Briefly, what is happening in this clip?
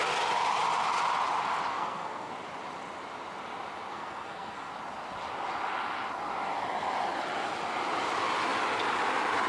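Airbus A319 jet engines running as the airliner slows after landing and taxis, a steady rushing noise with a faint whine.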